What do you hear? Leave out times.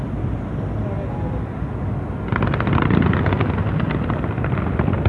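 A large fireworks display going off in repeated volleys of bangs and rapid crackling.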